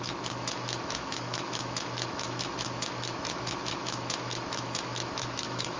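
Film projector running: rapid, even clicking at about five a second over a steady hum.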